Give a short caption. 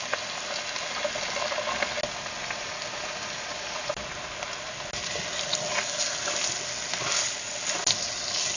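Food sizzling and crackling in an enameled cast iron pot as it is stirred.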